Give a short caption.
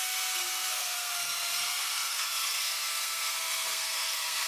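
Bosch GBH 2-28 DFV rotary hammer in rotation-only mode, with no hammer blows, drilling a steel angle bar with a high-speed steel twist bit; the motor gives a steady whine.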